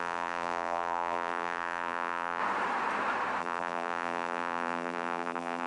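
Street traffic with an Aston Martin DB11 driving slowly past: a steady engine-and-tyre noise, the engine pitch rising slightly about five seconds in.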